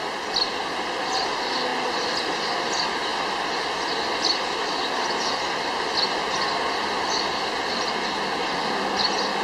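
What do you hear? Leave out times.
Outdoor background ambience.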